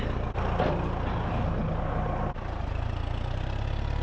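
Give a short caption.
Kubota farm tractor's diesel engine running steadily.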